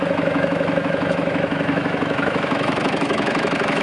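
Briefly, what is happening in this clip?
1988 John Deere 2650 tractor's four-cylinder diesel engine idling steadily.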